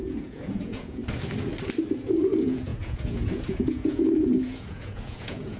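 Domestic pigeons cooing in a loft, a low warbling coo repeated over and over.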